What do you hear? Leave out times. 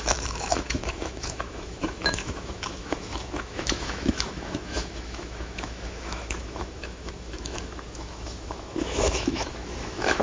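Close-up eating sounds of two people: biting, crunching and chewing mouthfuls of broccoli, kimchi and grilled fish.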